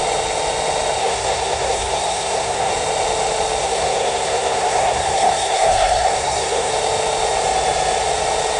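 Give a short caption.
IML Resi F300 resistance microdrill running as its thin needle bit drills into a timber piling: a steady motor whine whose pitch wavers slightly as the bit meets the wood's growth rings.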